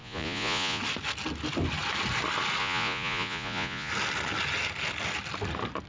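Crinkling and rustling of a clear plastic bag of dry cat food as it is handled, with scattered small clicks and crackles.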